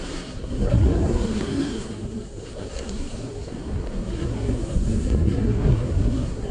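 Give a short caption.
Wind buffeting the microphone of a camera carried by a skier moving downhill.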